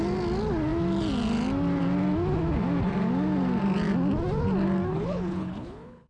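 Drift car engine revving, its pitch swinging up and down as it slides, with short bursts of tyre squeal. The sound fades out near the end.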